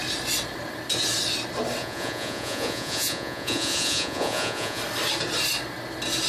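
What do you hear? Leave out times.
A long knife cutting through set mozzarella curd in a stainless steel pot.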